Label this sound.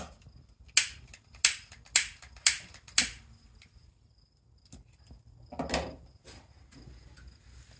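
workbench handling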